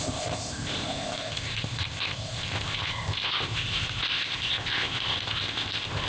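Fresh banana leaf rustling and crinkling as it is folded and wrapped by hand around a leaf parcel, with irregular crackles that grow busier about one and a half seconds in.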